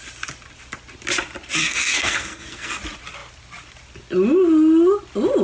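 Cardboard box lid lifted open with a brief rustle of cardboard and paper filler, then, about three and a half seconds in, a drawn-out woman's "ooh" of delight, the loudest sound.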